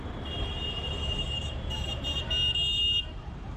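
A high-pitched vehicle horn honks in the street, first one long honk and then three shorter ones in quick succession, over a steady rumble of traffic.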